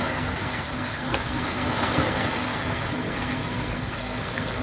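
Gentle surf of a calm sea washing onto a sandy beach: a soft, steady wash of noise, with a faint steady hum underneath.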